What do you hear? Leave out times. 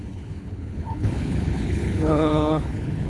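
Roadside traffic: motor vehicles passing on the road.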